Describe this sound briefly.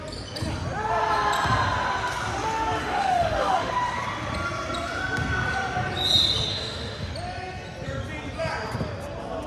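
Basketball game in a large, echoing gym: a ball dribbling and bouncing on the hardwood court, sneakers squeaking in quick short glides, and players, coaches and spectators calling out.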